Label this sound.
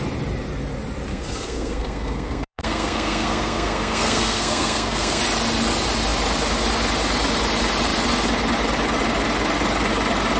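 truck engine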